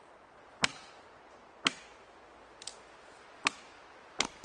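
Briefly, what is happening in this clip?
Axe chopping into a felled tree trunk.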